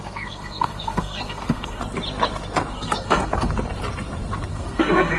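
Irregular hoof knocks and shuffles from horses standing about on hard ground, with a louder rustle near the end.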